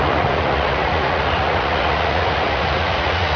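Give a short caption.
Steady engine drone of approaching DB Class 66 diesel locomotives, whose two-stroke V12 engines hold a constant low hum while still out of sight down the line.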